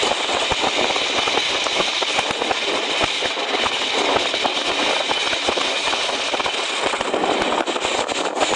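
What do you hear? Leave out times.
Diesel-locomotive-hauled passenger train running at speed, heard from an open carriage window: a loud, steady mix of engine noise, wheels on the rails and rushing air.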